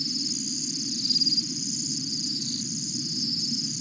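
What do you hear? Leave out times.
Night chorus of insects and frogs at a waterhole.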